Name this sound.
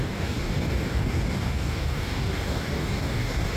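ocean waves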